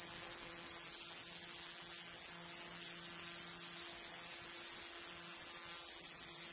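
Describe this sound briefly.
Pseudorhynchus japonicus, a large conehead katydid, singing close by.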